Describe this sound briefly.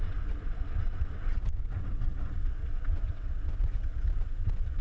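Wind noise on the microphone of a mountain bike's action camera as the bike rolls fast down a dirt trail, with a steady low rumble and many small rattles and knocks from the bike over the ground.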